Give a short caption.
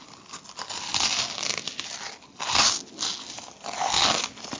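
A large meringue cookie being bitten and chewed close to the microphone: dense, crisp crunching throughout.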